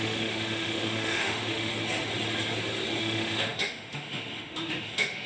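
Ceiling-fan stator coil winding machine running with a steady mechanical hum. The hum cuts off about two-thirds of the way through, and a few sharp clicks and knocks follow.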